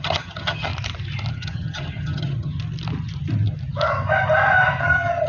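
A rooster crowing once: a single drawn-out call of under two seconds, starting a little over three and a half seconds in, over a steady low hum and scattered light clicks.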